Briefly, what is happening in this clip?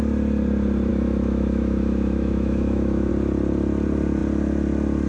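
Yamaha Grizzly ATV engine running steadily at low speed while wading up a shallow creek.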